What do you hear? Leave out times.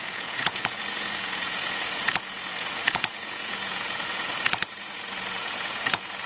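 Model hit-and-miss gas engine, a Chinese copy of a Kerzel, running on its governor.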